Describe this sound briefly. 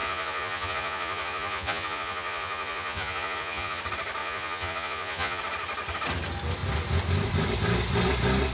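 Austin-Healey Sprite race car's four-cylinder engine running from a cold start.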